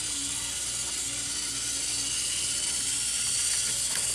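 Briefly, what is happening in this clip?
Tiny motor and gears of a Tomytec Moving Bus System N-scale model bus whirring with a high whine as the bus drives around its roadway.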